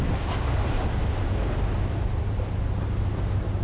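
Wind buffeting the microphone, a steady low rumble, over choppy water slapping around the boat and pier pilings.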